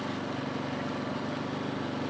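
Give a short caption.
Engine of a field machine working soil, running continuously with a rattle.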